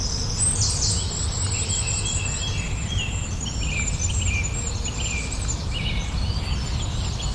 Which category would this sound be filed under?
Soundscapes > Nature